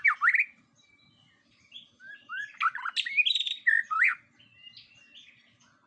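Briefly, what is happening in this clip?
White-rumped shama singing.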